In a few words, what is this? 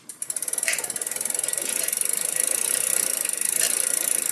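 bicycle freewheel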